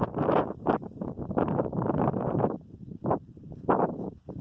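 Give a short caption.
Wind buffeting the microphone in gusts: a loud, rough low rumble that swells and drops irregularly, with a few brief lulls.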